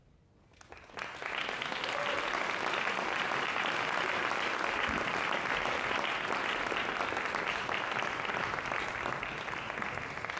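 Audience applause: after about a second of near silence, dense clapping breaks out and carries on, easing slightly near the end.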